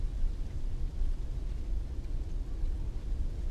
quarry, Marušići, Croatia - void voices - oak grove
oak grove, branches with dry leaves, wind, rooster
28 December 2012, 15:04